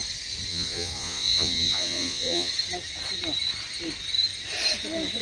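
The massed calling of a huge roosting flock of Amur falcons overhead: a steady, high-pitched din of countless overlapping calls, with faint human voices underneath.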